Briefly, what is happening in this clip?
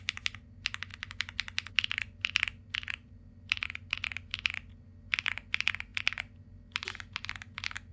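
Typing on a Meletrix Zoom75 SE mechanical keyboard with stock Gateron Quinn tactile switches, a PC plate, plate foam, switch pad and PBT keycaps: deep thocks in quick runs of keystrokes broken by short pauses.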